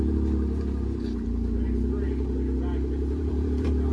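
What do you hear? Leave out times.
Engine of a lifted Jeep Wrangler Rubicon rock crawler, revving up and down in pulses as it climbs over boulders.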